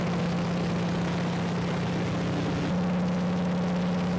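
De Havilland Beaver's engine and propeller in cruise flight, a loud, steady drone heard inside the cabin.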